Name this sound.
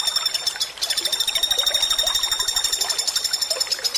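woodpecker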